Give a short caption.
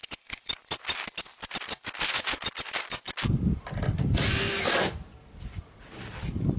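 Power drill at work on the shed's timber base.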